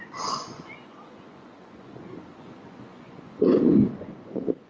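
A person gives a loud throat-clearing cough about three and a half seconds in, with a smaller one just after.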